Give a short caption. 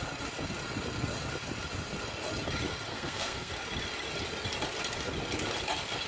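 Shimano 105 road-bike drivetrain spinning on a repair stand as the pedal is cranked by hand: chain running over the chainrings and cassette with a steady whir, and a rattle from the stand knocking against the wheel's spokes. A few sharp clicks come through it.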